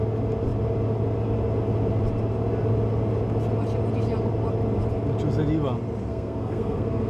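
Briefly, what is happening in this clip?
Aircraft cabin noise in flight: a steady engine hum with a few constant tones over a loud rush of air, unchanging throughout.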